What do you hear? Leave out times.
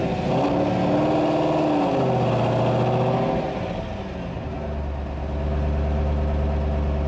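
Hot rod car engines idling, with a deep steady note.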